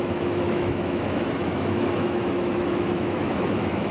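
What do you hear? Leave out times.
Overhead car wash dryer blowers running, a loud even rush of air with a steady hum underneath.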